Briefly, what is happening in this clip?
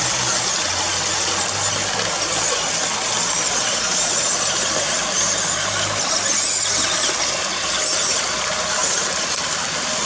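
Steady rush of a shallow rocky creek, with the small electric motor and plastic gears of a 1/18 scale RC crawler whirring under it as the truck drives through water and over stones.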